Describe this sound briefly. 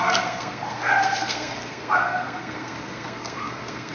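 One sharp knock.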